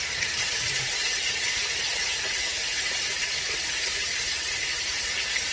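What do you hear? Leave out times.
Breaded chicken pieces frying in hot oil in a cast iron skillet: a steady sizzle with a few faint crackles and clicks.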